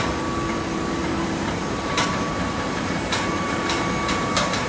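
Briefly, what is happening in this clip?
Horizontal hydraulic baler running, its hydraulic power pack giving a steady hum.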